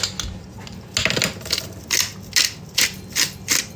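Hot chili pepper flakes dispensed from a spice jar over a glass bowl: a run of sharp, regular clicks, about two or three a second, starting about a second in.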